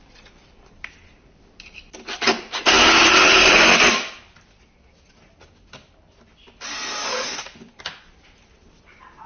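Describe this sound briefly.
Power drill run in bursts.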